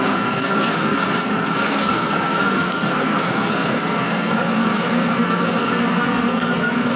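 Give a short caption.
Automatic greenhouse tray seeder running with its conveyor feeding trays through: a steady mechanical clatter over a motor hum.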